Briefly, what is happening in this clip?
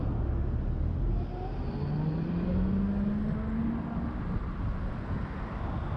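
Electric motorcycle riding slowly through queued traffic: wind rumble on the microphone and surrounding traffic noise.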